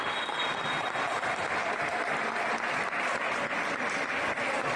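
Hand-clapping applause from spectators and players, which falls into a steady rhythmic clap after about a second.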